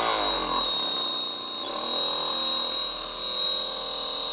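RTC Vibralift vibrating suction cup's battery motor running at low speed on its variable-speed trigger, a drone with a steady high-pitched whine over it. The pitch drops just after the start, then holds steady.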